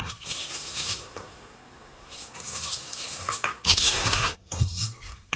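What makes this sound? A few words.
mortar and pestle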